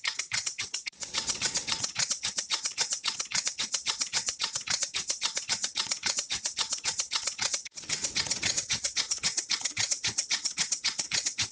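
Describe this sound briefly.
Electromechanical relays of a relay counting decade clicking as they switch through the count.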